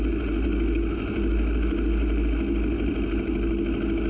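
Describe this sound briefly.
Motorcycle engine running steadily and fairly quietly at low speed.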